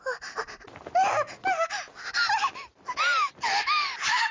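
A young female anime voice makes a quick string of short, high-pitched flustered whines, squeaks and gasps, each call rising and falling in pitch.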